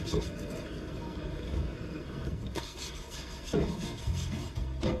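A soapy hand scrubbing a plastic cutting board, a steady rubbing with faint repeated strokes. Two sharp knocks in the last two seconds.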